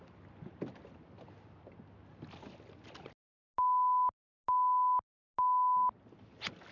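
Three short censor bleeps, a steady single-pitched tone each about half a second long, laid over audio that is cut to silence between them. Before and after, water lapping and wind noise from the kayak, with a sharp knock near the end.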